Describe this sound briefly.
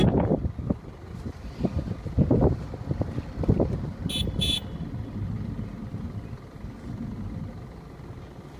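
Ride in a moving road vehicle.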